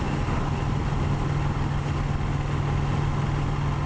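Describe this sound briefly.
1951 Vincent Rapide's 998 cc V-twin engine running steadily while the motorcycle is ridden at road speed, heard from the bike itself.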